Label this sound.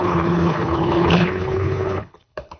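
immersion blender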